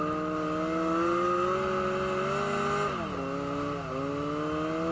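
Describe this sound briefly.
Snowmobile engine running under way.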